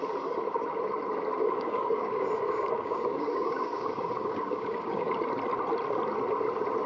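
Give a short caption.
Underwater sound in a swimming pool, recorded by a submerged camera.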